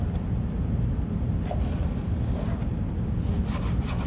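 Kitchen knife slicing through raw yellowfin tuna on a cutting board: faint scraping strokes, a couple near the middle and a quicker run of them toward the end, over a steady low hum.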